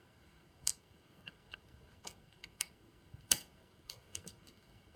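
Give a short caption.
Irregular clicks, knocks and rattles of hands working on an EWM Picomig 180 Puls inverter welder.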